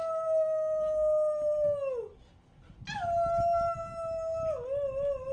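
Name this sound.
human howl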